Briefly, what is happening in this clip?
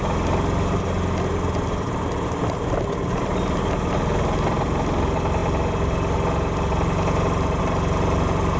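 Golf cart engine running as the cart drives along.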